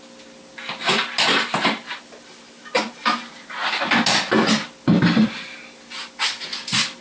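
Irregular knocks, bumps and scraping of wooden boards as a closet frame is handled and fitted by hand, the loudest knocks about halfway through.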